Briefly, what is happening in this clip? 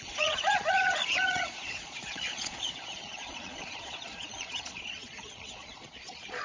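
A feeding flock of chickens.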